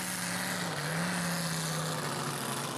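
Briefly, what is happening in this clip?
Mud truck engines revving hard through a mud hole, the pitch rising and falling as the tires spin.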